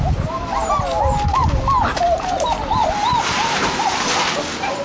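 Belgian Malinois puppies whining: many short, arching whines overlapping several a second, thinning out after about three seconds.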